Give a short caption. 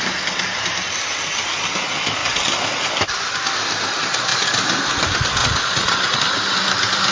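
Hawthorne Village HO-scale F3 model locomotive, pulling its dummy B unit, running around a track loop: a steady electric motor whir.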